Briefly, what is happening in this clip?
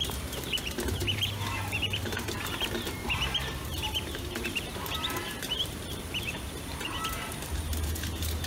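A brood of ducklings peeping faintly and continuously in short, high chirps.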